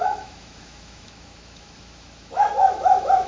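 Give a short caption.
An animal calling in two quick series of three or four short, even-pitched calls.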